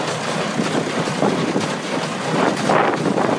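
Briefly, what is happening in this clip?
Bamford BL30 small square baler working behind a Fordson Major tractor.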